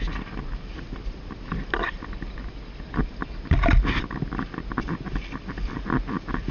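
A horse being ridden over rough grass: irregular hoofbeats with rustling and tack noise, and one loud thump about three and a half seconds in.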